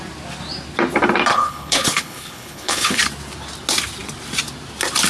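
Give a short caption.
Wooden spoon tossing boiled pork skin pieces with chicken powder in a stainless steel bowl.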